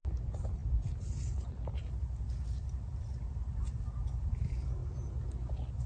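Steady low rumble with a few faint, light clicks of metal engine parts being handled while a thermostat housing is refitted.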